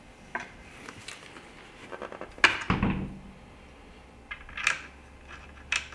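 Handling sounds from a clamshell photo reflector being assembled: several sharp clicks and knocks of its plastic parts and frame, with some rustle, as the mounting bracket is fitted and its plastic wing nuts tightened. The loudest knock comes about two and a half seconds in.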